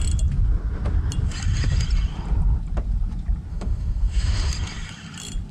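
Spinning reel being cranked in short spurts, its gears whirring, as a hooked fish is reeled in. A steady low rumble of wind on the microphone runs underneath.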